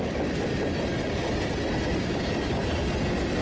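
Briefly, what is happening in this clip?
Freight train cars rolling past close by: a steady rumble and clatter of steel wheels on the rail joints.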